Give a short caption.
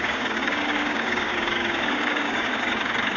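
Mobile crane's diesel engine running steadily, with a faint low tone that comes and goes.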